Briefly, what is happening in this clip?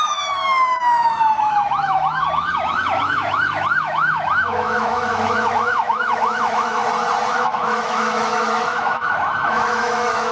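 Fire engine sirens passing.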